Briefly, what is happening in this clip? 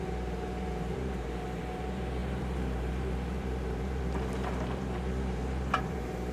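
KYMRON ZX22D mini excavator's diesel engine running steadily as the machine digs.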